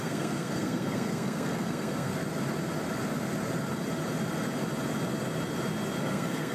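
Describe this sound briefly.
Helicopter in flight heard from inside the cabin: a steady rush of turbine engine and rotor noise with several even, high whining tones running through it.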